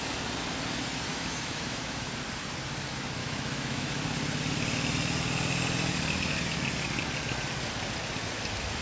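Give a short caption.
Traffic engines and road noise.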